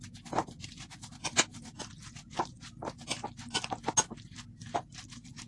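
A metal spoon stirring a wet mixture of shredded vegetables and gram-flour batter in a glass bowl: quick, irregular clinks and scrapes, several a second, with a few louder knocks against the glass.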